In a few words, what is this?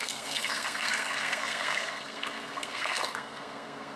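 water pouring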